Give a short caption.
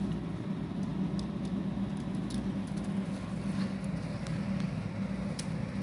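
Wet slate pencil paste being mixed in a glass bowl, squished by hand and stirred with a plastic spoon, with scattered light clicks and clinks against the glass over a steady low hum.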